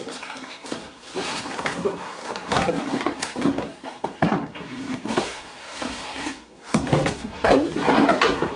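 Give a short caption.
Cardboard box and polystyrene packing being handled as a steam generator iron is lifted out: repeated rustling, scraping and short knocks.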